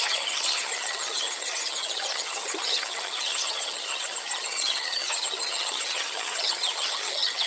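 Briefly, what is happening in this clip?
Steady stream-like rushing hiss with small bird chirps scattered through it and a fine, high trill above.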